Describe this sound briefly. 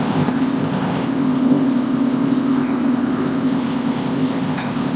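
A race car's engine, heard from inside the cabin, pulls hard on a track lap at a high, steady note.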